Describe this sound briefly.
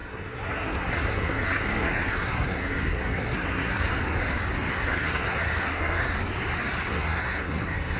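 Eurostar Siemens Velaro e320 high-speed electric train passing close by at speed.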